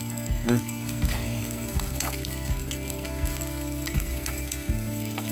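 Chopped onions sizzling as they fry in a small metal pot over a wood fire. A spoon stirring them scrapes and clicks against the pot again and again, over a steady low hum.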